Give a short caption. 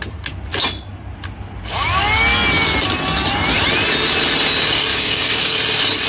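Electric drill reaming out steel bolt holes that are too tight for the bolts. It runs in several stretches with short stops, its whine rising in pitch each time it spins up.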